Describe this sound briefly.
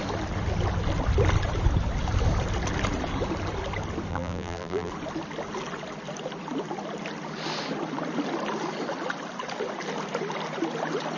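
Swollen river in spate flowing and gurgling around a wading angler, the current running high and fast after heavy rain.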